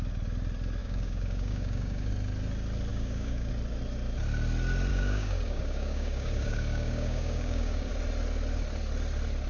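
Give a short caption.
BMW R 1250 GS Adventure's boxer-twin engine under way, its note rising in pitch several times as the bike accelerates, over a heavy low rumble of wind on the microphone.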